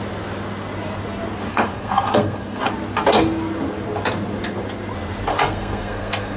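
Steel kokoreç skewers knocking and clinking against the notched metal rack of a vertical charcoal grill as raw skewers are set in place, about six separate short knocks.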